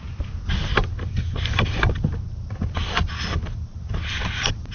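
Wind rumbling on an outdoor microphone, with a series of sharp clicks and knocks, about six standing out, starting about a third of half a second in.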